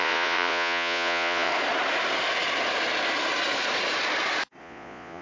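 Loud, steady jet engine noise from an Embraer ERJ-145-family regional jet rolling along the runway, a broad rush. About four and a half seconds in it cuts off abruptly, leaving fainter jet noise.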